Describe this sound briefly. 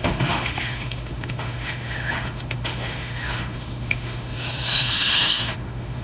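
Glitter-coated dry floral foam being squeezed and crushed by hand, crunching and crumbling in repeated short crackles.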